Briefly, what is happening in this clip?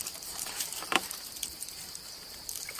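A green bamboo stick is split and worked by hand, giving irregular cracks, scrapes and rustles. A steady high insect drone runs underneath.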